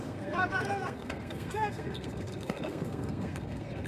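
Pitch-side sound of a football match: players' short shouts over a steady low murmur of crowd and field noise, with a few sharp knocks.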